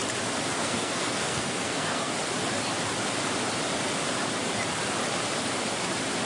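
Chamang Waterfall's water falling and rushing, a loud, steady wash of noise.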